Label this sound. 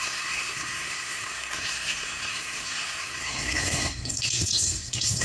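water tap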